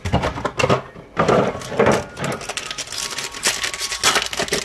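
Foil Yu-Gi-Oh booster-pack wrapper crinkling in the hands and being torn open, with irregular crackles throughout.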